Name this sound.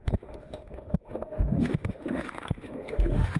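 water splashing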